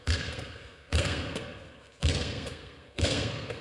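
A basketball bouncing on a hard floor four times, about a second apart, each bounce echoing away in a reverberant hall.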